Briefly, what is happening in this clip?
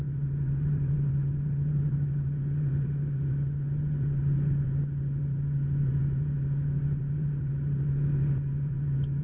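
Rotax flat-four engine and propeller of an HK-36 Super Dimona motor glider running at a steady pitch in flight, heard from inside the cockpit.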